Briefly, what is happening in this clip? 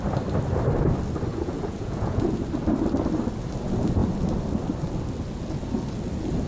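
Thunderstorm: rolling thunder rumbling over steady rain.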